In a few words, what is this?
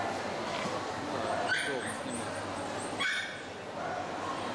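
dog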